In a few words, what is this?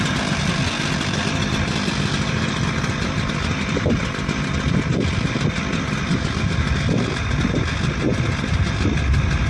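cut-off saw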